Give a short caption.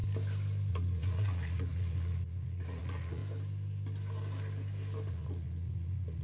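A steady low hum runs underneath and is the loudest thing.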